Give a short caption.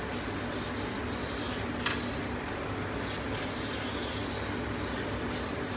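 Fabric laser cutting machine running while its gantry head cuts around printed shapes: a steady machine hum and hiss.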